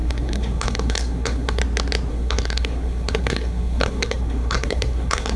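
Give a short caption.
Fingers tapping and scratching on a small hand-held object held right against the microphone: a dense, irregular run of crisp clicks and scratches.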